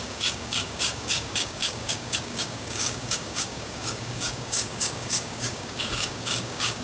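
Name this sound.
razor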